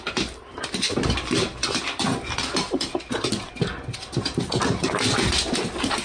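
A small dog's excited noises while playing with a plush toy, over quick scuffling and clicking throughout.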